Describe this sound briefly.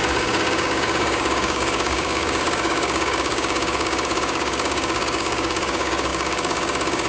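Fifteen-needle commercial embroidery machine stitching a logo into a knitted beanie, running at a fast, steady rate.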